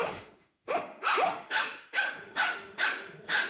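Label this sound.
dog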